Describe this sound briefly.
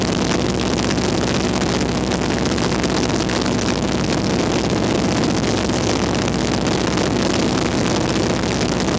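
Open-cockpit biplane's radial engine and propeller running steadily in flight, a constant loud drone heard from the cockpit under heavy wind rush on the microphone.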